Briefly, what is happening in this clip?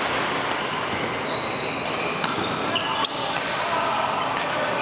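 Doubles badminton rally: racket strikes on the shuttlecock as sharp cracks, and shoes squeaking briefly on the court mat, over a steady din of voices in a large sports hall.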